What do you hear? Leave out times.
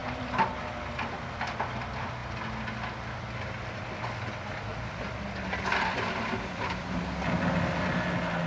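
Heavy earthmoving machine's diesel engine running steadily, with two spells of metallic clanking and rattling.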